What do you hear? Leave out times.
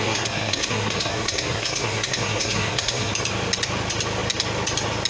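Massey Ferguson 240 tractor's three-cylinder diesel engine running steadily under load, driving a tubewell pump through a long flat belt.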